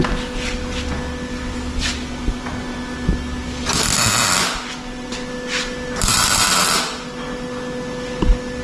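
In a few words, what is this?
welder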